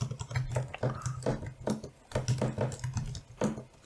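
Keys clicking on a computer keyboard in a quick, irregular run as a command is typed out, over a faint low hum.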